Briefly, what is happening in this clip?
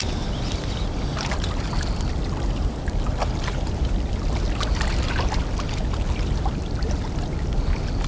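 Steady low rumble of wind on the microphone, with water lapping against shoreline rocks and a few faint clicks.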